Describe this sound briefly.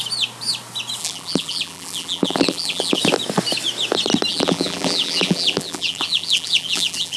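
A brood of chicks about three and a half weeks old peeping almost without pause, in short, high, falling chirps.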